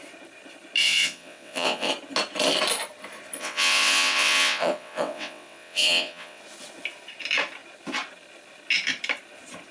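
Hard plastic pump parts and small screws clicking and clattering against a tabletop as a pond pump's volute housing is fitted back on, with a longer scraping rustle about three and a half seconds in.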